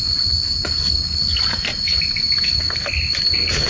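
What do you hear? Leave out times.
Steady high-pitched drone of night insects in the jungle, unbroken, with a few sharp clicks of a plastic water bottle being handled.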